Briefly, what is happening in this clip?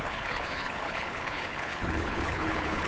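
Spectators at a youth soccer game clapping steadily from the sideline.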